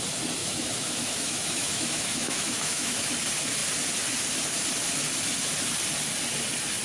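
N-gauge model train running on layout track: a steady hiss of wheels and motor that swells in the middle as it passes close and eases off toward the end, with a single sharp click about two seconds in.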